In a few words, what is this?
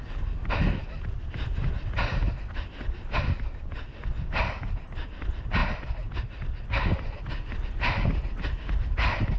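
breathing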